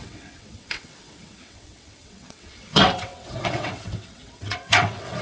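Stainless-steel drum of a front-loading washing machine turned by hand, giving two sharp metallic clanks about two and a half and four and a half seconds in, each ringing briefly, with a few lighter knocks after them.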